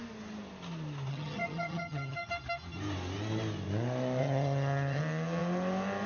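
Renault Clio rally car's engine coming off the throttle through a junction, its revs dropping and wavering, then rising steadily as it accelerates away. A quick string of about seven short beeps sounds about one and a half seconds in.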